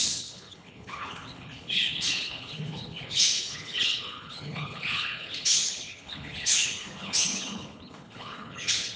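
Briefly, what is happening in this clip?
Budgerigars chirping and squawking.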